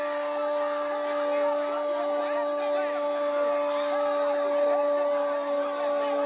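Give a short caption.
A football commentator's long held "Gooool" shout, one unbroken note at a steady pitch, over a background of crowd voices.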